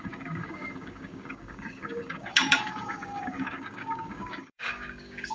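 Metal fork scraping and tossing cooked rice in a pot: a run of light scratchy clicks of grains and fork against the pot, with one sharper scrape or clink about two and a half seconds in. After a brief dropout near the end, a steady background tone sets in.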